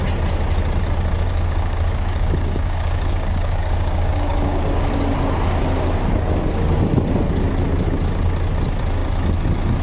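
Steady low hum of a heavy truck engine idling close by, under the rushing noise of highway traffic passing at speed. A large truck goes by about five and a half to six and a half seconds in, the loudest moment.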